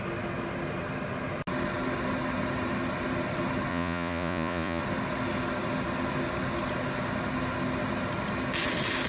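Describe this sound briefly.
Fiber laser marking machine cutting a filigree pendant out of brass sheet.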